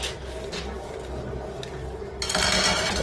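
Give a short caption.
Ceramic dishes and cutlery clinking and clattering at a kitchen sink as they are scrubbed with a sponge and set down, in irregular knocks with busier spells. A faint steady hum runs underneath.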